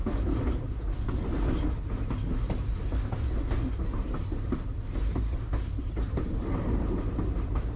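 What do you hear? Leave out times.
Passenger train rolling along the track, heard from the back of the train: a steady low rumble with wheels clicking over rail joints.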